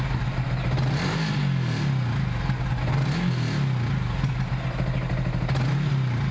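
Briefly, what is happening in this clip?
Yamaha Sniper 155R's single-cylinder engine running through an UMA back-pressure aftermarket muffler.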